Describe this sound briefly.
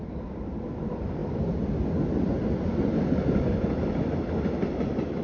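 Freight train passing.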